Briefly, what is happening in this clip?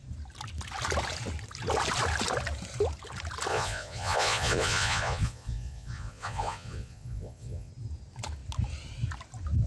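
Shallow muddy water splashing and sloshing in irregular bursts as hands grope through it and caught fish thrash.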